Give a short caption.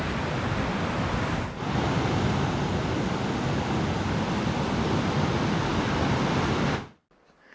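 Steady wind rushing over the microphone, with small waves lapping against a kayak hull.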